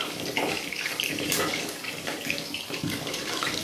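Laung lata pastries deep-frying in oil in a steel kadhai over medium heat, the oil sizzling steadily with many small crackles.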